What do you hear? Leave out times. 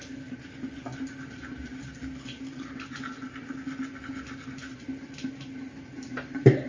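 Teeth being brushed with a manual toothbrush: faint scrubbing over a steady low hum.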